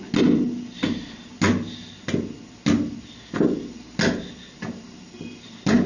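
Sharp knocks at a steady beat, about three every two seconds, each ringing briefly before it fades.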